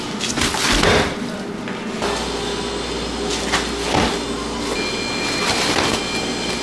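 Four sharp knocks, spaced a second and a half to three seconds apart, the first about a second in and the loudest, over low steady room noise.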